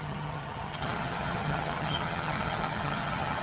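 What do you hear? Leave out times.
Road traffic along a street.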